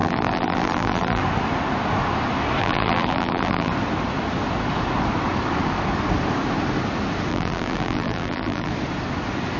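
Train of open engineering wagons rolling away on the rails, a steady rumble slowly fading as it recedes.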